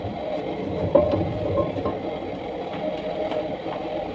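Steady hum of kitchen equipment running, with a sharp metal clank about a second in as the steel wok is turned on the gas stove's grate.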